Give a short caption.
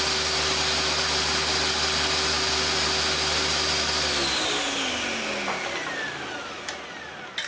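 Countertop blender running at full speed, blending a cashew-cheese mixture with a steady high whine.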